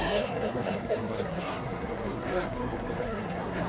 Metro, Mexico City, Federal District, Mexico - vagonero del metro